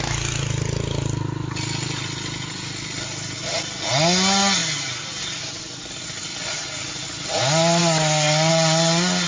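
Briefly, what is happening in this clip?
A chainsaw high up in a tree, revved in about five short bursts that each rise and fall in pitch, dropping back to a low run between them.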